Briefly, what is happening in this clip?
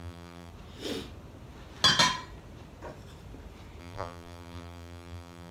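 Steel cooking pot's lid lifted off with a short scrape.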